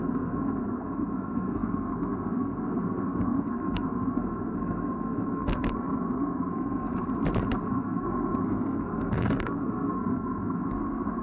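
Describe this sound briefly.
Steady wind and tyre noise of a bicycle in motion, picked up by the riding camera, with about a dozen short, sharp clicks scattered through it.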